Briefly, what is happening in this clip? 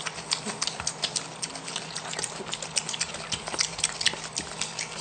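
Two people eating chicken biryani and chicken tangdi kabab with their hands: chewing and many small irregular clicks from mouths and from fingers picking through rice and chicken. A steady low hum runs underneath.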